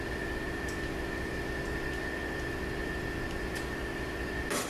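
Steady machinery hum and hiss of a workshop with a thin, high, steady whine, broken by a few faint clicks and one sharp metallic click near the end as the transmission's clutch piston and return spring are handled at the case.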